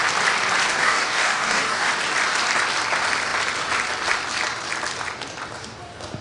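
A large crowd applauding, fading out near the end, with a couple of brief knocks as it dies away.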